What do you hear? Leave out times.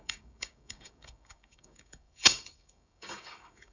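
Trading-card deck and its plastic packaging handled by hand.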